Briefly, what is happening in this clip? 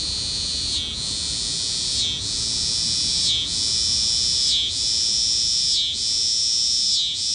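A cicada singing close up.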